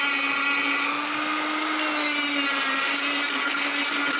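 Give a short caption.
Handheld rotary tool with a small sanding drum running at high speed while sanding a wooden carving smooth. Its steady whine sags in pitch several times as the drum is pressed into the wood and climbs back as the pressure eases.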